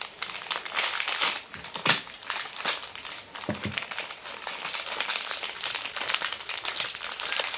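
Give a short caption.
Plastic snack wrappers crinkling and rustling as packaged cupcakes are torn open and unwrapped.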